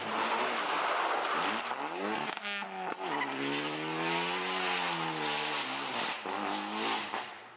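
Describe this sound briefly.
Renault Clio rally car driven hard through a hairpin. The engine's pitch climbs and drops repeatedly with throttle and gear changes, over the hiss of tyres scrabbling and throwing loose gravel.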